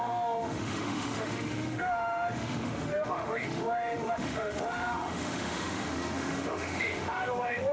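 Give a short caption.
Several Sport Mod dirt-track race cars running hard as the pack passes, their V8 engines making a continuous loud drone with engine notes rising and falling as the cars go by.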